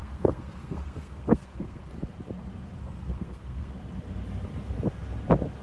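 Wind buffeting the microphone over the steady low rumble of a pickup truck on the move, heard from its open bed. A few short, sharp spikes break through, near the start and again near the end.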